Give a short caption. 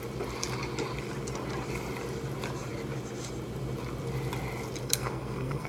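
Chewing and squishing of a mouth crammed full of tacos, with scattered short sharp clicks, over a steady low hum.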